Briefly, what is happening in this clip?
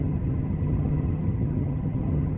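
Airbus A320 cabin noise on approach: a steady low rumble of engines and airflow through the fuselage, with a faint steady high whine over it.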